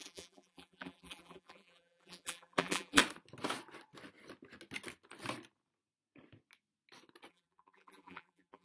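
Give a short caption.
Cardboard box and clear plastic tray of a Funko vinyl figure being opened by hand: irregular rustling, tearing and crinkling.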